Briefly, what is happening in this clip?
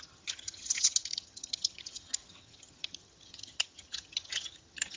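Clear blue slime being stretched, folded and squeezed by hand, giving irregular sticky crackles and small pops.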